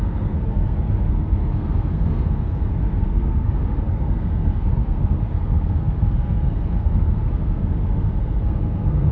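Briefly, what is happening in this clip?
Steady road and engine noise inside a moving car's cabin, with a faint steady whine.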